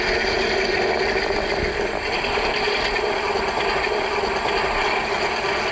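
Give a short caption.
Propeller-plane engine running steadily at a constant pitch. It swells briefly.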